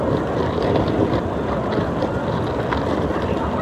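Hard-shell suitcase wheels rolling over paving slabs, a steady rumble with faint ticks as the wheels cross the joints.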